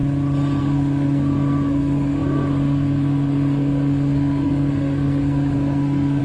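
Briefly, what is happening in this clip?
A motor droning steadily at one unchanging pitch, with no revving or pauses.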